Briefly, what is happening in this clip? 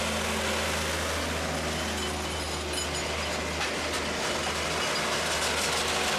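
Airbus A320-232's two IAE V2500 turbofan engines and the aircraft rolling out on the runway just after touchdown: a loud, steady rumble with a low hum.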